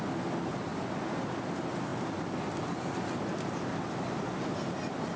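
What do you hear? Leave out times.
Steady low rushing drone of an airliner cabin, the noise of the jet's engines and air system.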